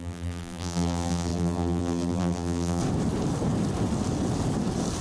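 Wind buffeting the microphone and tyre rumble from a mountain bike rolling along the trail, a loud steady rush that jumps up suddenly about a second in.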